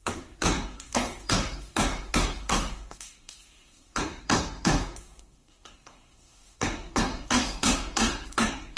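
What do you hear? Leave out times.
Hammer striking a flathead screwdriver to drive it under a cover and pop it off.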